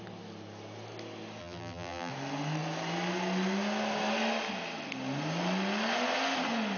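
Jeep Cherokee's engine revving under load as it drives off-road: held steady at first, climbing from about one and a half seconds in, dipping briefly past the middle, rising again and dropping away at the end.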